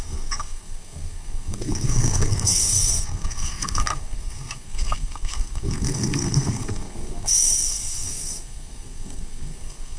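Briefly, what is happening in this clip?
Diver's breathing heard underwater through the camera housing: a low bubbling rush.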